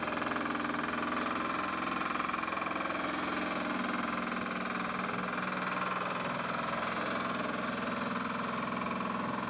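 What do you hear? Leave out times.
Walk-behind BOMAG double-drum vibratory roller.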